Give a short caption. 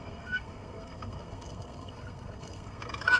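Sailboat under spinnaker moving through water: a steady rush of water and wind, with scattered clicks and knocks and a few brief louder bursts.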